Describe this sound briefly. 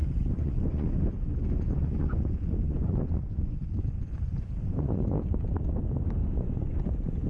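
Wind buffeting the microphone of a rider-mounted camera on a mountain bike going downhill on a dirt trail: a steady, loud low rumble, with frequent short knocks from the bike over the rough ground.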